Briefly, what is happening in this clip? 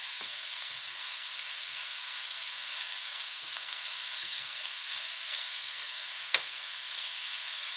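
Chopped vegetables frying with a steady sizzle in a nonstick pan as a wooden spatula stirs them, with light scrapes and knocks of the spatula on the pan.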